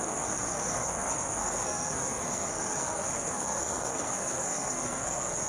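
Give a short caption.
Evening chorus of insects, a steady high shrill trill, over a dense lower chorus of frogs; it runs on without change.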